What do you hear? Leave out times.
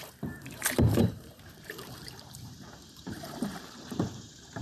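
A few thumps and knocks against a small paddling boat.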